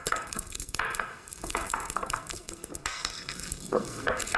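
Metal utensil scraping and clinking irregularly against a small ceramic bowl while mashing hard-boiled egg with mayonnaise into a chunky egg salad.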